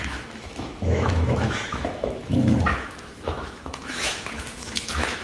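Border collie vocalizing as it chases and snaps at a swinging jump rope, mixed with irregular thuds of feet and rope on the floor.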